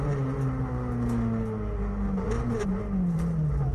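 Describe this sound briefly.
Rally car engine heard from inside the cabin, revving hard and rising and falling in pitch as the car accelerates, shifts and slows for corners through the gears.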